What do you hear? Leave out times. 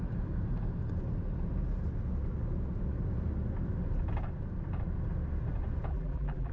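Outdoor background noise.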